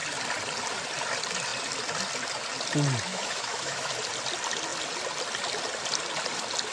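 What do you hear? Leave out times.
Small waterfall: a thin stream of water falling down a rock face and running over a rock slab, a steady trickle and splash.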